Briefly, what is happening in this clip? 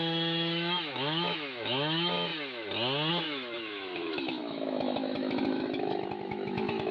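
Large two-stroke chainsaw cutting through a thick tree trunk.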